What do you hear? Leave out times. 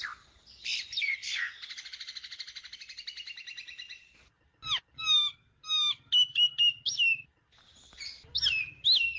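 Black myna (sáo đen) calling.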